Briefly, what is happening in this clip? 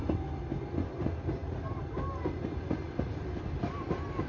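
Russian Railways passenger coaches of a long train rolling past, a steady rumble with the wheels clicking over the rail joints all through.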